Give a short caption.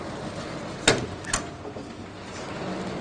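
Sliding chalkboard panels being moved with a long pole: a few sharp knocks and clunks.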